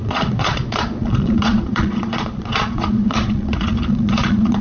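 White 3x3 plastic speed cube being turned by hand, its layers clicking and clacking quickly and irregularly, several clicks a second. A faint steady hum sets in about one and a half seconds in.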